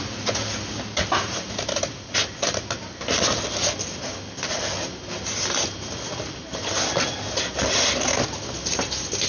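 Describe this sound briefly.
Corrugated cardboard being handled and cut with a craft knife.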